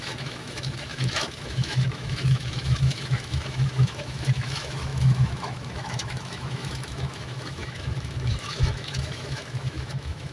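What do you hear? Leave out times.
Car cabin noise while driving through heavy rain: a low, uneven engine and road rumble with rain on the windshield, and a few brief louder surges.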